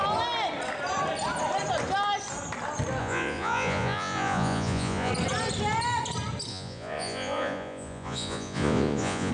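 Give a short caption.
Basketball dribbling and bouncing on a hardwood gym floor during live play, with players' and spectators' voices calling out, all echoing in the gym.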